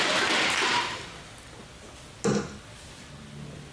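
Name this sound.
crowd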